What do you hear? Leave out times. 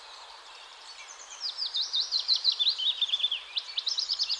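Songbirds singing at dawn.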